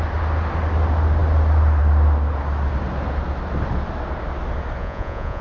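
Road traffic passing, with a deep engine rumble that is strongest at first and fades about two seconds in.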